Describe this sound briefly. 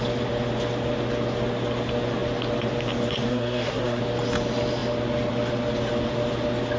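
Steady mechanical hum with a few faint ticks and scrapes of a craft knife cutting a strip of cowhide along a metal straightedge on a wooden board.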